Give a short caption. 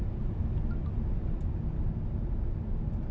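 Steady engine and road noise inside the cab of a Scania S500 truck driving on a snowy highway, a deep continuous rumble.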